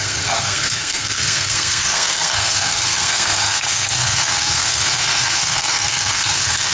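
Chopped onions and green chillies sizzling in oil in a kadhai on high flame, stirred with a wooden spatula. There is a steady hiss, with a couple of light knocks from the spatula about half a second in.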